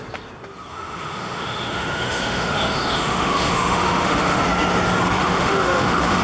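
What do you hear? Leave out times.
Distant emergency-vehicle siren wailing.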